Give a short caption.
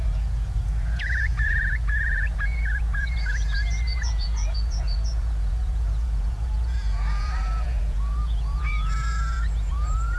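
A wild bird calling in two long bouts, each starting with separate rising whistles that quicken into a run of rapid repeated notes, with a shorter run between them. A steady low hum runs underneath.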